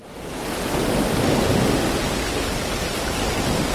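Rushing, splashing white water, fading in over about the first second and then running as a steady, even rush.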